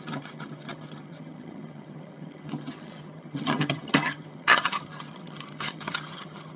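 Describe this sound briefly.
Hands handling the plastic canopy and frame of a racing quad on a desk: a run of small clicks and taps.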